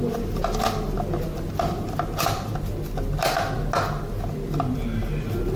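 Screwdriver backing a small screw out of the metal back plate of a ZKTeco ML100 smart lock's outdoor unit: scattered light clicks and ticks of metal on metal, the sharpest coming in a cluster a little past halfway.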